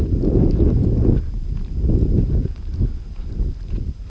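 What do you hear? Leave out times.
Footsteps tramping through frozen grass and field stubble, with wind rumbling on the microphone in uneven gusts.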